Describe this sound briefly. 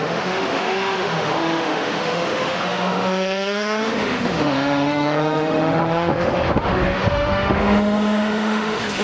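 Race-prepared 1995 Nissan 240SX engine at full throttle, its pitch climbing through each gear and dropping back at the upshifts as the car accelerates hard.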